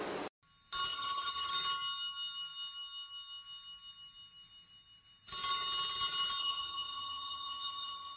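Telephone ringing: two rings about four and a half seconds apart, each about a second long and dying away slowly, for a call that has just been dialled and is not yet answered.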